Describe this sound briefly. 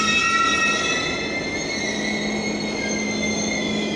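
Steel train wheels squealing on curved track.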